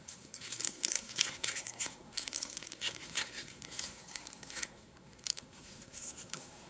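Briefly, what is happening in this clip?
Soft, fluffy air-dry clay being stirred with a small plastic tool and pulled and squeezed by hand in a plastic tub, making irregular sticky crackling and tearing sounds.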